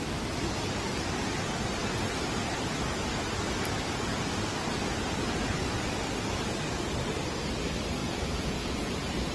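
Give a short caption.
Steady, even rushing of falling water from YS Falls, loud and unbroken throughout.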